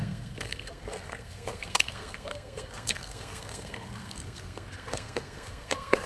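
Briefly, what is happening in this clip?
Close-miked eating of herring.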